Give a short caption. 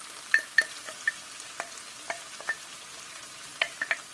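Seasoned ground beef sizzling softly in a skillet with the heat turned down low, with irregular small pops and crackles as jarred cheese dip is poured over it.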